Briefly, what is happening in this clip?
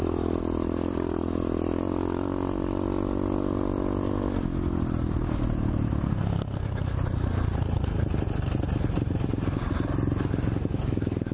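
Pit bike engine heard close up from the rider, revving and pulling under way, its pitch rising and dropping several times with the throttle and gear changes.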